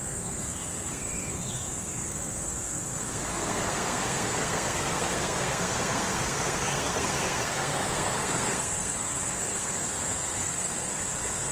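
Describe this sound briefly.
Outdoor ambience of a steady high-pitched insect drone.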